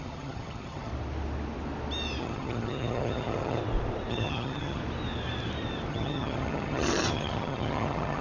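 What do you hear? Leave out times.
North American river otters chirping: about a dozen short, high calls, some in quick pairs, scattered over a steady low rumble.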